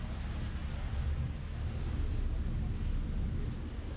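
Steady low rumble of tour boat engines at the wharf, mixed with wind buffeting the microphone.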